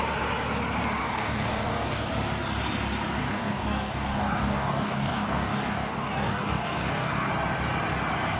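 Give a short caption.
CASA C-295's two Pratt & Whitney PW127G turboprop engines running at taxi power, a steady propeller drone with a low engine hum as the aircraft rolls slowly.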